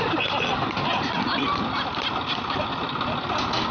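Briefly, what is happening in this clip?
Small tractor engine running steadily under load while it drags a rear-mounted scraper through sand.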